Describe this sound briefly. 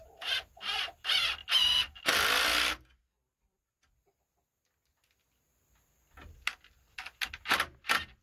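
Cordless driver driving screws into wooden perch boards in short trigger bursts. There are six in quick succession.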